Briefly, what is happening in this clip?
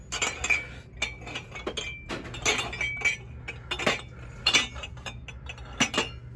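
Ceramic mugs and dishes clinking against each other as they are picked up and set back down.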